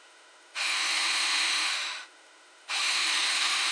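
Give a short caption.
Electric drill driving small screws into a brass differential cover on an RC crawler axle.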